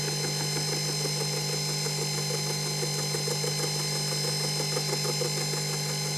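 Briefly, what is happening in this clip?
Emco Unimat 3 mill running with a steady hum as an end mill in its drill chuck takes a decking cut across a small casting.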